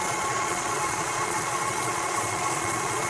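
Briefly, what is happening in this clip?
KitchenAid tilt-head stand mixer running with its flat beater through creamed butter and sugar.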